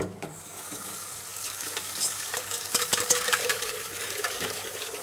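Tap water running into a stainless steel mixing bowl as it is rinsed out, with a metal clank of the bowl about a third of half a second in and small knocks and splashes as the water hits the steel.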